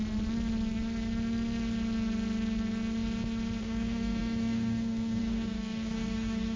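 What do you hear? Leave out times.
Motor and propeller of a radio-controlled model plane in flight, heard through its onboard camera, running with a steady droning hum.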